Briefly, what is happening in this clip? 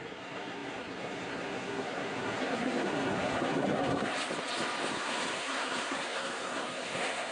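Metra diesel locomotives running.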